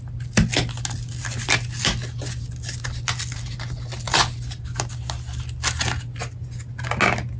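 Plastic makeup packaging and products being handled: a series of irregular sharp clicks and taps, with some rustling, the loudest about two seconds in.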